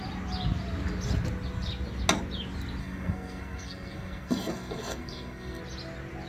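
Small birds chirping throughout in short, repeated falling notes over a steady low hum. A metal serving spoon clinks sharply against the dishes a few times, loudest about two seconds in.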